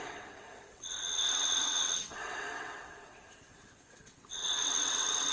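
Slow, rhythmic breathing close to the microphone: a rougher rushing breath alternating with a high whistling hiss, each about a second long, with the whistle coming twice.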